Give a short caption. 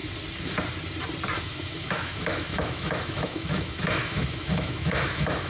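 Sliced white onion sizzling softly in olive oil in an aluminium pot.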